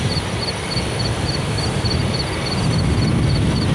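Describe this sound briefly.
Outdoor ambience.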